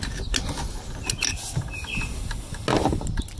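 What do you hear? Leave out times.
Irregular metal clicks and scrapes of a flathead screwdriver prying a rubber coolant hose off a thermostat housing, breaking the hose free. Small birds chirp in the background.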